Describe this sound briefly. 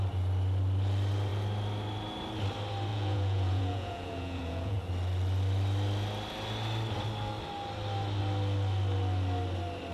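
BMW K1100LT's inline-four engine running on the move, its pitch rising and falling over and over as the throttle opens and closes.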